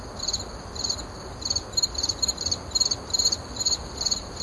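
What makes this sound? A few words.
cricket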